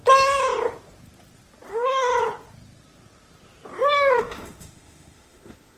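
Mother cat meowing loudly three times, about two seconds apart, each meow rising and then falling in pitch, as she asks to be petted.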